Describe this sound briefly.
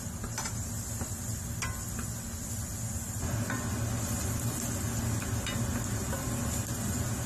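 Diced onion sizzling in hot oil in a stainless steel frying pan, a steady high hiss, while a wooden spoon stirs it with scattered light taps and scrapes against the pan.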